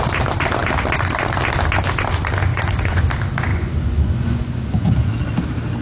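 A small audience applauding with scattered hand claps, dying away about three and a half seconds in.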